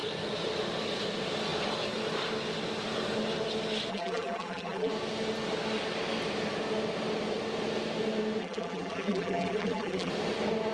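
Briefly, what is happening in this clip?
The twin turbofan engines of an Airbus A321neo running at low taxi thrust as the airliner rolls slowly by: a steady drone with a constant low hum and no change in pitch.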